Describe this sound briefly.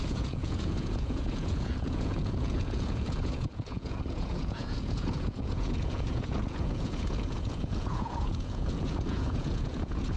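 Steady rushing wind noise on a rain-soaked microphone muff, mixed with a mountain bike rattling down a rocky, wet track at speed.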